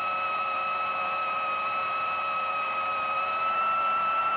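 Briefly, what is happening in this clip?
Racerstar 2514 1498KV brushless motors spinning HQProp 7040 propellers on an FPV quadcopter in steady flight: a steady high whine over a rushing hiss.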